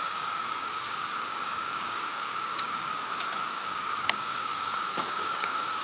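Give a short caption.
Insects trilling steadily.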